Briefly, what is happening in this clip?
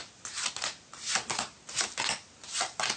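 Tarot cards being dealt one after another from the deck onto a cloth-covered table.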